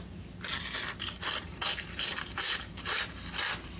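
A chef knife's edge scraping along the edge of a magazine page in short strokes, about two a second, in a paper test of sharpness. The dull edge grabs and rasps on the paper, a sign that it is not very sharp.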